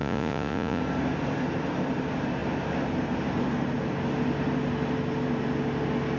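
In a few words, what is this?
combine harvester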